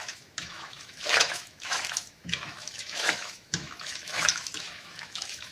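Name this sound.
kneading meat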